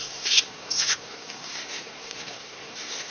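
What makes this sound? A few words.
circuit board handling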